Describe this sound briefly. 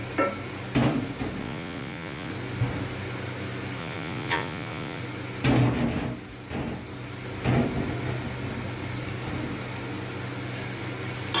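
Metal spoon scraping and clinking against the side of an aluminium cooking pot as cooked rice pulao is stirred, in scattered sharp clicks, over a steady low hum.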